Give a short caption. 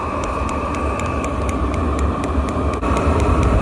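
Chinese diesel air heater running on homemade biodiesel.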